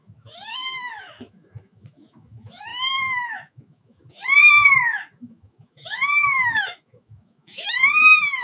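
Newborn kitten mewing: five high, thin calls, each about a second long, rising and then falling in pitch, spaced about one and a half seconds apart, the third and last the loudest.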